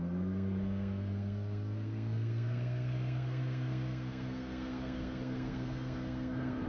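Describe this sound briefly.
A few knocks and clatter.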